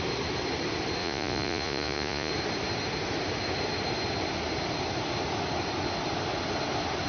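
A row of low waterfall cascades pouring into a pool: a steady, even rush of falling water.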